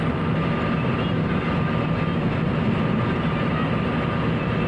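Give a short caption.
Steady engine drone and tyre-road noise of a vehicle cruising at high speed, heard from inside the cabin.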